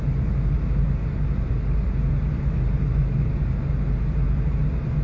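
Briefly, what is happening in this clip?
A container ship's engine and deck machinery running steadily under way, a constant low rumble with a steady hum in it.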